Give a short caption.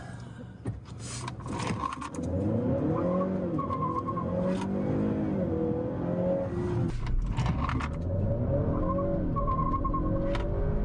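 Tuned Honda Accord 2.0T turbo four-cylinder launched at full throttle from a stop, heard from inside the cabin. The engine note climbs in pitch and drops back with each upshift of the 10-speed automatic as the car pulls hard, and the stability control reins in wheelspin.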